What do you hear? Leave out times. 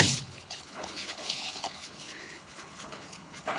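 A wooden stick scraping and spreading thickened epoxy fairing compound over a fiberglass surface.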